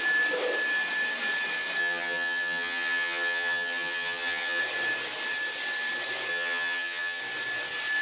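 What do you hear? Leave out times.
Dyson V11 cordless stick vacuum running with a steady high whine as its motorised brush head is pushed back and forth over a carpet, sucking up baking soda.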